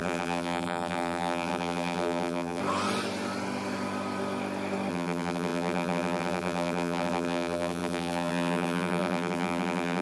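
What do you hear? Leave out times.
Lawn mower engine running at a steady, unchanging speed.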